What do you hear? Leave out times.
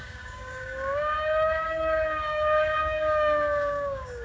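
Brushless electric motor and 8x6 propeller of a Durafly EFXtra RC model plane in flight.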